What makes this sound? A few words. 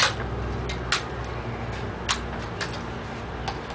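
air rifle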